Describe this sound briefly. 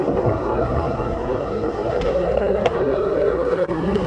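Skateboard wheels rolling on concrete, broken by several sharp clacks of the board popping and landing as tricks are done.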